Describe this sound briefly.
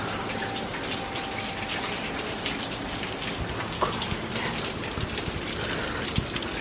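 Spray from Staubbach Falls raining down.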